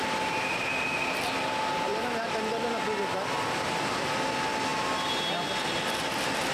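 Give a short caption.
Indistinct chatter of several people over a steady hum and background noise of a busy terminal entrance.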